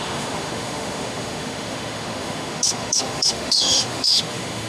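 A quick run of five short, high chirps, one of them wavering in pitch, from about three to four and a half seconds in, over a steady low rumble of distant road traffic.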